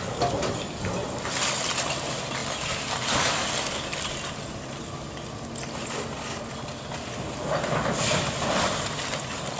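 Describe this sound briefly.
Hitachi excavator demolishing a brick building: its engine runs under load while brick and rubble crash down in a series of bursts.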